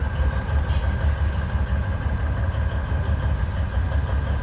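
Diesel locomotive engine idling at a standstill: a steady low rumble with a faint steady whine over it.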